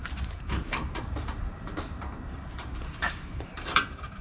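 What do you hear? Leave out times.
Scattered knocks, clicks and rubbing as a wooden frame and the sheet-metal heater housing are handled and shifted.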